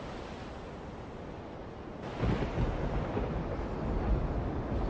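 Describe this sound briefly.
Wind buffeting a phone's microphone over the rush of sea water churning between two ship hulls passing side by side.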